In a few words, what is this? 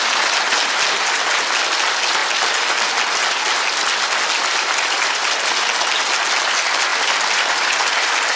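applause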